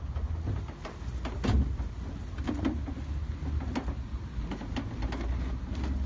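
A metal shopping trolley loaded with a scrap bicycle is wheeled and handled, rattling and clanking in irregular knocks over a steady low rumble.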